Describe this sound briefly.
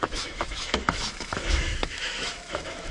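Footsteps and a pushed mountain bike on wooden trail planks: irregular knocks, clicks and scrapes with low thumps.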